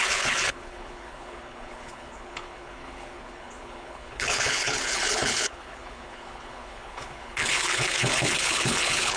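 Cordless drill-driver running in three short bursts, the last the longest, driving the small mounting screws of a NAS's cooling fan.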